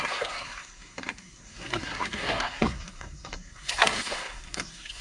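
A redfish thrashing in a landing net at the side of a skiff, with irregular water splashes and a few sharp knocks.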